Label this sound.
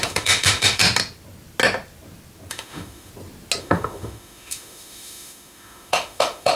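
food chopper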